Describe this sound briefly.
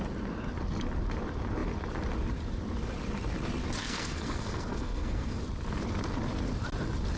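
Full-suspension mountain bike riding dirt singletrack: a steady rush of tyre noise and wind on the microphone, with the bike rattling and several sharp knocks as it hits bumps.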